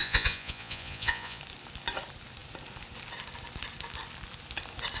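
Ravioli frying in foaming brown butter in a skillet, with a steady faint sizzle. A quick run of sharp clicks right at the start and a few single knocks later are a metal spoon against the pan as the ravioli are lifted out.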